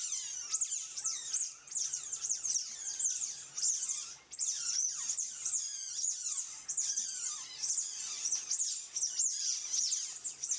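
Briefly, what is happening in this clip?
Asian small-clawed otters squealing: a constant stream of shrill, high-pitched chirps and squeaks, many of them quick falling notes.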